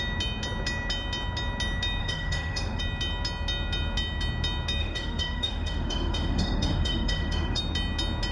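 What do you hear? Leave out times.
CNJ 113, an Alco-built 0-6-0 steam locomotive, running with its train, making a steady rhythmic beat over a low rumble.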